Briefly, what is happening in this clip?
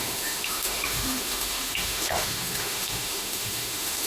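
Puff puff dough balls deep-frying in hot oil in a small frying pan.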